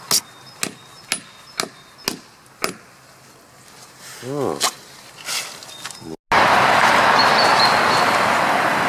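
A wooden plug being knocked into the sap tap hole of a birch trunk, sealing the hole at the end of the sap harvest: six sharp wooden knocks, about two a second. After a sudden cut, a steady outdoor hiss follows.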